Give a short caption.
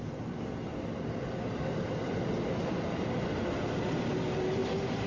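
A JR Freight container train hauled by an EF210 electric locomotive rolls into the station.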